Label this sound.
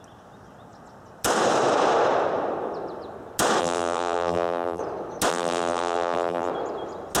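pistol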